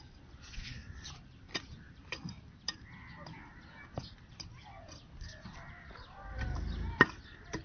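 Small hand hoe working dry, stony garden soil: irregular sharp clicks and knocks as the blade strikes earth and pebbles, with faint bird chirps in the background.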